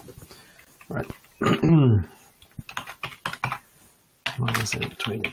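Typing on a computer keyboard: clusters of quick keystrokes in the second half. About one and a half seconds in, a man's voice makes a short falling hum, the loudest sound here.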